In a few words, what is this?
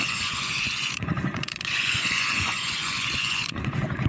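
fishing reel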